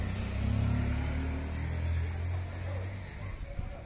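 Motorcycle engine running close by, a low rumble that fades away about three and a half seconds in.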